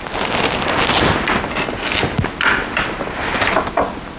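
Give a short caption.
Handling noise: rustling with a run of light clicks and knocks.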